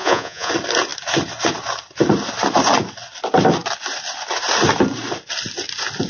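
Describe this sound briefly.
Plastic stretch wrap and bags crinkling and tearing as hands pull them off packed parts, in irregular crackly bursts.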